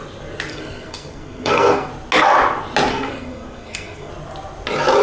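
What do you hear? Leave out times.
A spatula scraping and stirring in a metal kadhai, working ground chana dal paste into milk and cream.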